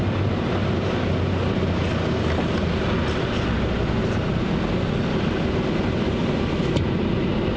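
Lorry's diesel engine running and the truck rolling slowly, a steady rumble heard from inside the cab.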